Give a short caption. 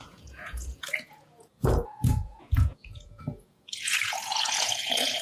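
Kitchen and eating sounds.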